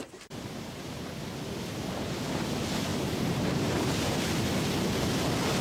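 Wind blowing on the microphone over the rush of the sea, a steady noise that cuts in a little under half a second in and swells over the next couple of seconds.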